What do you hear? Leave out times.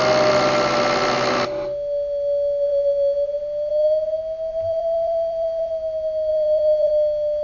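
Playback of a recorded turbocharger sound.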